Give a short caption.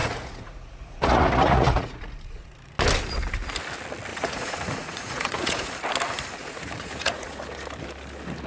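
Specialized Demo 8 downhill mountain bike ridden hard in a string of short passes: tyres crunching and skidding through loose dirt, with sharp knocks, thuds and rattling from the bike on impacts and landings.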